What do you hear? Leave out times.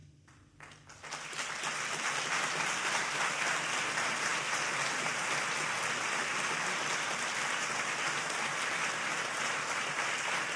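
The last low note of a classical guitar fades out.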